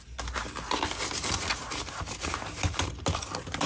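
Paper dollar bills being handled and sorted into a clear plastic cash-binder envelope: a continuous run of soft crinkles and light clicks.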